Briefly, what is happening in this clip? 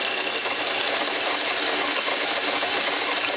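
Drill press running steadily with an even motor hum while a small twist drill bores a cross hole through stainless steel threaded rod held in a drilling jig.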